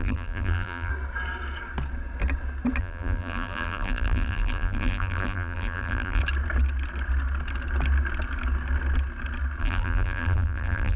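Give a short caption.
Mountain bike riding a bumpy dirt trail, heard through a handlebar-mounted camera: a heavy steady rumble of wind and frame vibration with the hum of knobby tyres on dirt, broken by frequent short knocks and rattles from bumps.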